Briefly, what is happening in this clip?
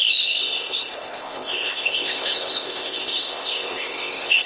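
Forest ambience of birds and insects.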